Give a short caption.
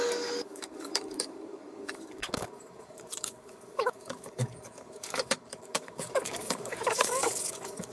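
Benchtop drill press motor running with a steady hum.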